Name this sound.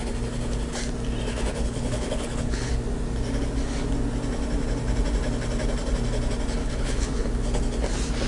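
colored pencil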